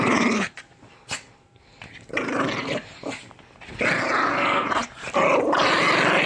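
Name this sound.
dog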